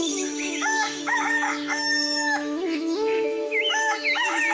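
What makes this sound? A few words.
rooster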